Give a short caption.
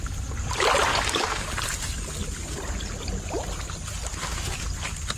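Brushing and splashing through wet swamp grass and shallow water.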